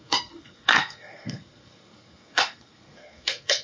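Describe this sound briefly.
Plastic pop tube fidget toy being stretched and bent.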